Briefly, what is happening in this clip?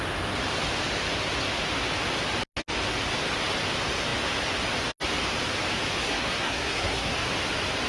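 Heavy rain pouring down in a steady, even hiss.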